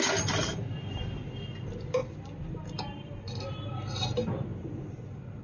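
Metal slotted spoon scraping and clinking faintly in a pressure cooker pot of boiled chickpeas, with one sharp click about one and a half seconds in.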